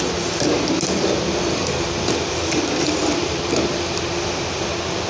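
Metal slotted spoon stirring sugar syrup in a metal pot, giving a few light clinks and scrapes against the pot over a steady hiss.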